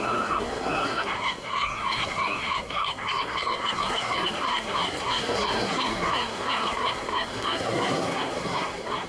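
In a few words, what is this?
gull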